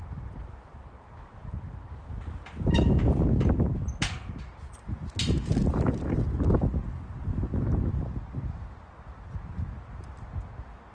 Soundscapes > Urban
windy loose gate
This is a recording of the metal gate of a scrapyard creaking and clattering in high wind. Recorded with an iPhone, this is especially windy due to the, well, wind. No EQ applied.
field-recording, found, ambient, external